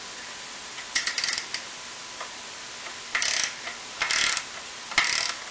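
Socket ratchet clicking in four short bursts of rapid clicks as the valve cover bolts of a Briggs and Stratton OHV engine are turned out.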